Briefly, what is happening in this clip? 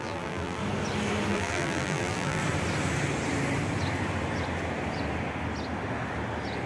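Steady road traffic.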